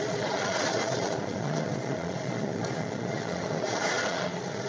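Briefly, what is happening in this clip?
Boat engine running steadily.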